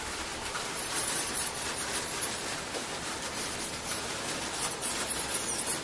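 Small brush scrubbing the inside of the bore of a metal lathe bearing housing, cleaning the bearing seat: quick, scratchy strokes that start about a second in.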